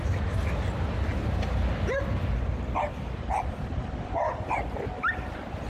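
Dog yipping during rough play: a string of short, high yaps from about one and a half seconds in, some rising in pitch.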